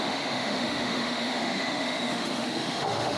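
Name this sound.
subway train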